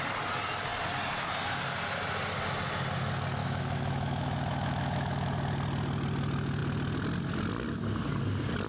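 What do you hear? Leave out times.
Deleted and tuned 6.7 Cummins turbo-diesel in a Ram pickup, running through a 5-inch straight pipe.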